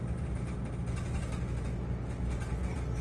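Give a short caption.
Inside the cabin of a 2009 New Flyer DE60LFR articulated hybrid bus, its Cummins ISL diesel and Allison EP50 hybrid drive accelerate.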